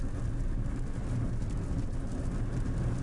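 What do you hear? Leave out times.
Steady low drone of a vehicle on the move, engine and road noise heard from inside the cabin.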